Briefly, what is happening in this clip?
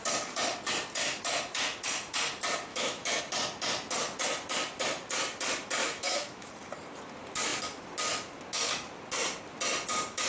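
Hand hammer beating a forged steel pan cold over a rounded stake.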